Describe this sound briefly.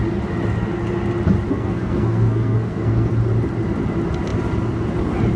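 Kintetsu 1233 series electric train running at speed, heard from inside the passenger car: a steady rumble of wheels on the rails, with a constant hum and a few steady tones from its motors.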